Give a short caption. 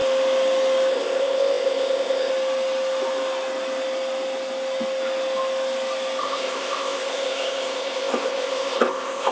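Ridgid HD1640 16-gallon wet/dry shop vacuum running steadily and loudly, a constant whine over the rush of air through the hose as it sucks up sawdust. A few sharp knocks sound along the way.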